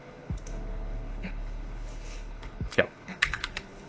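Computer keyboard typing: a few separate keystrokes, then a quick run of several keystrokes in the second half.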